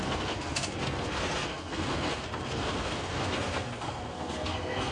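Vintage electric heritage tram running along its rails, heard from inside the wooden car: a steady rumble of wheels and running gear, with a few clicks from the track.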